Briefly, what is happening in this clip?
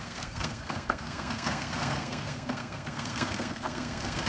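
Self-propelled VSP 14000 portable power unit driving itself on its wheels, with a steady hum from its drive and the gritty crunch of tyres rolling over dirt and gravel.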